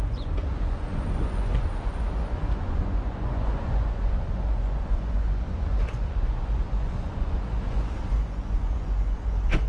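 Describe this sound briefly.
Steady low rumble of riding a bicycle with a camera along city streets and paved sidewalks: wind and road noise on the microphone, with scattered short clicks and rattles.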